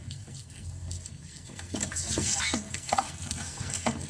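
Raw chicken pieces in marinade being mixed by gloved hands in a stainless steel bowl: an irregular run of short wet squelches and slaps, with a low steady hum underneath.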